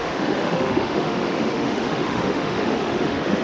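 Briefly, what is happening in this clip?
Steady rushing of flowing water: an even, unbroken noise that holds the same level throughout.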